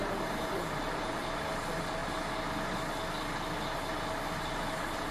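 Oxy-fuel gas welding torch flame hissing steadily as it gas-welds the thin sheet steel of a truck's fuel tank, with a steady mid-pitched hum running through it.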